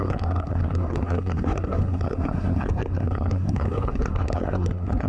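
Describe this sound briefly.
Mountain bike riding down a rough dirt singletrack, heard through a bike-mounted action camera: a steady low wind rumble on the microphone with constant rattling and clatter from the bike and camera mount over the bumps.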